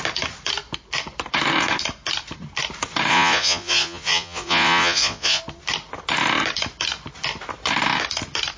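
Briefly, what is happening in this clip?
Marbles clattering through a wooden KiwiCo marble timer.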